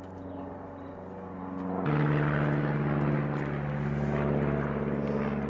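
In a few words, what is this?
engine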